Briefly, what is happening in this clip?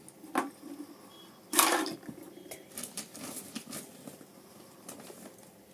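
Toy kitchen things, plastic cups, pots and a Pepsi tin, being handled and set down on a table: scattered light knocks and clicks.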